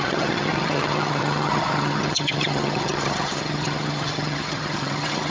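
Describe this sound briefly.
A motor running steadily as a low hum, with a few sharp clicks.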